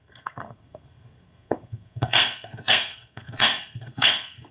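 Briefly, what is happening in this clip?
A kitchen knife slicing garlic cloves on a wooden cutting board.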